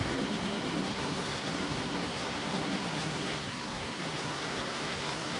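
Model trains running on the layout's track: a steady rumbling whir of motors and wheels on rail, with no breaks or distinct clicks.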